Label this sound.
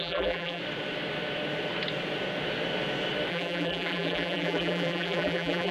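radio static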